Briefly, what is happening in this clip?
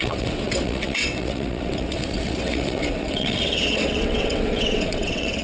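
Handling clanks and rattles of a bicycle lock against a steel bike rack as a bike is locked up.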